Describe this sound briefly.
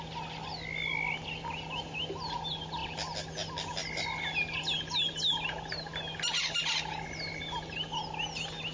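Outdoor bushveld chorus of many overlapping wild bird calls, chirps and whistles, with a steady low hum underneath.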